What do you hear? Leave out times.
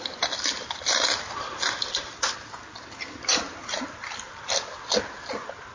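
Sheep eating.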